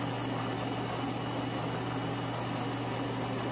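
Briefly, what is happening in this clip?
Drill press running steadily with a wire wheel spinning in its chuck, a steady hum over a hiss, as a bolt's threads are held against the wire wheel to scrub off old thread locker.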